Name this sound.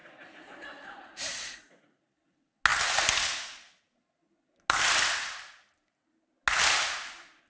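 clapping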